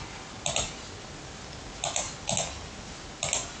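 Computer mouse clicking: a few short, faint clicks, most in quick pairs, spread over the few seconds against near silence.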